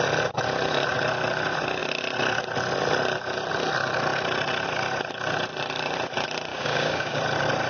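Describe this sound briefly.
Scroll saw running steadily, its fine blade cutting a ring out of a wooden bowl blank at an angle.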